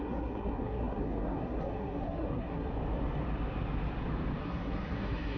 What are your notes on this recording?
Estacao de Aregos, Portugal. Mapa Sonoro do Rio Douro. Aregos railway station, Portugal. Douro River Sound Map